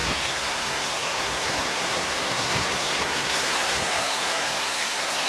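Steady rushing noise of surf washing over a beach, with wind buffeting the microphone.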